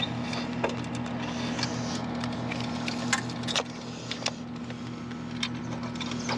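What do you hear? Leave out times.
Scattered clicks and knocks from a metal LED floodlight fixture being handled and fastened, over a steady low hum.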